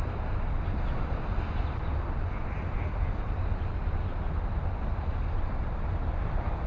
Xinsheng Park - Taipei EXPO Park - walking in the Park
in the Park, Environmental sounds, Birds singing, Traffic Sound, Aircraft flying through, Tourist, Clammy cloudy, Binaural recordings, Zoom H4n+ Soundman OKM II